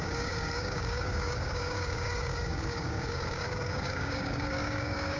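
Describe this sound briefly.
Dirt-track race car engine running hard at racing speed, heard from inside the cockpit.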